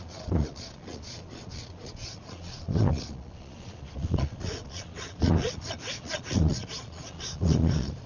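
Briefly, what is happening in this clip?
Farrier's hoof rasp filing a horse's hoof wall in quick, rapid scraping strokes. Several dull low knocks come in between.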